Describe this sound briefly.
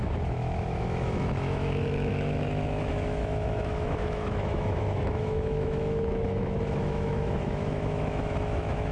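Ducati Streetfighter 848's L-twin engine running at road speed, its pitch rising and falling gently with the throttle through the bends, over steady wind rumble.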